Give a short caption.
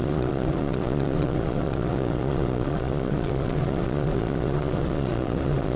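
Steady low background hum with a faint hiss, the recording's own noise floor; nothing else sounds.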